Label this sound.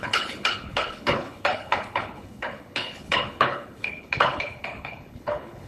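hammer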